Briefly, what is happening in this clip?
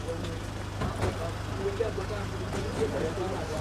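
Several people talking indistinctly over a steady low hum.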